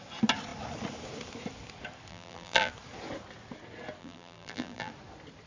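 A flat spatula stirring whole brinjals through an oily masala in a large metal pot, with a steady sizzle of frying. A few sharp scrapes and knocks of the spatula against the pot come through, the loudest nearly two and a half seconds in.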